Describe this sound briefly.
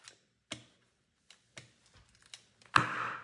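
Microtech MSI folding knife, its blade clamped, swung so its spine strikes a padded mat on a wooden bench in a spine-whack test of its repaired ram lock. About ten sharp whacks come at uneven intervals, each with a short ringing tail, with lighter clicks between them; the lock holds.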